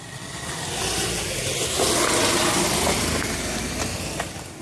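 A motor vehicle passing close by on the road: its engine and tyre noise builds up, peaks about two seconds in and fades away, with a few light clicks along the way.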